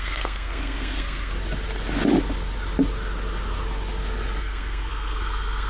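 Two knocks about three quarters of a second apart, the first the louder, with a few faint ticks before them, over a faint steady outdoor hiss.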